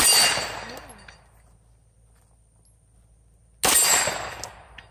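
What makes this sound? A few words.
gunshot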